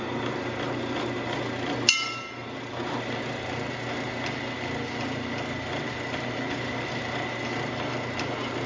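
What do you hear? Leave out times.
Benchtop drill press running steadily while countersinking drilled holes in a metal Picatinny-rail scope riser, with a few sharp clicks.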